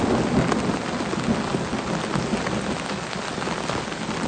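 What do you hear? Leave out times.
Steady rain falling on a tarp shelter.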